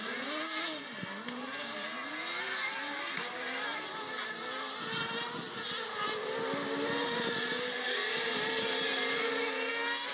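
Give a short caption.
Several autocross race cars racing on a dirt track, their engines revving up and falling back over and over as they shift gears through the corners.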